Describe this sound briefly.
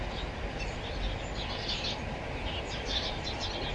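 Small birds chirping and twittering in many short, quick calls throughout, with a few lower chirps now and then, over a faint low rumble of outdoor background noise.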